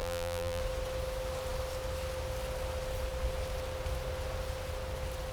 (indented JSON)
{
  "title": "Srem, Municipal Ecologic Park of Wlodzimierz Puchalski, swamps - wind in rushes",
  "date": "2012-08-12 11:15:00",
  "description": "wind moving tall rushes",
  "latitude": "52.09",
  "longitude": "17.01",
  "altitude": "71",
  "timezone": "Europe/Warsaw"
}